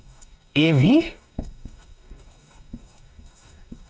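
Marker pen writing on a white board: faint short strokes and taps as letters are written, with one spoken word about a second in.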